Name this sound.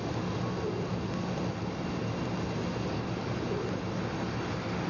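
engine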